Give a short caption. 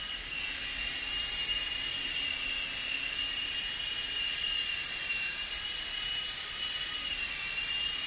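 Modelzone Thunder infrared indoor toy helicopter.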